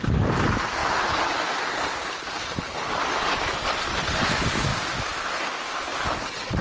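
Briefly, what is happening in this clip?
Wind rushing and buffeting on the microphone of a moving skier, mixed with the hiss and scrape of skis over choppy snow.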